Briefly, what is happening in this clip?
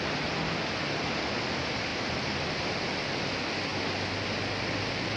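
Rushing mountain river tumbling over rocks: a steady, loud, unbroken roar of white water.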